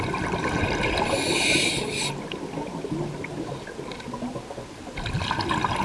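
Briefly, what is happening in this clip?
Scuba diver breathing through a regulator underwater.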